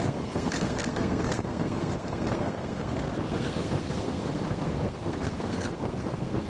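Wind buffeting the microphone of a camera on a moving vehicle, a steady rushing noise mixed with road noise and faint scattered knocks.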